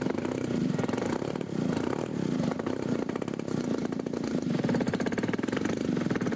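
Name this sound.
model airplane engine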